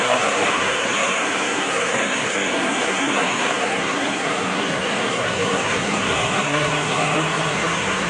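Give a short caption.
Steady background din: indistinct voices over a constant hum with several steady tones, the level even throughout.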